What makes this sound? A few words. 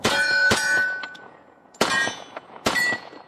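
pistol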